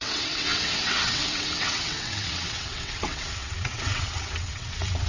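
Meat and tomato sauce sizzling in a frying pan while being stirred with a spatula, with scattered clicks of the spatula against the pan. The sizzle cuts in suddenly just after the start.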